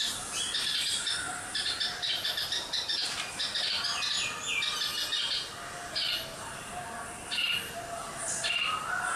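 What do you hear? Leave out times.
Red-whiskered bulbul singing: short whistled notes and phrases repeated with gaps.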